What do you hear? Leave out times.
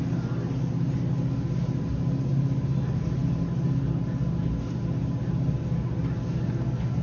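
Steady low mechanical hum of a grocery store's refrigerated drinks coolers.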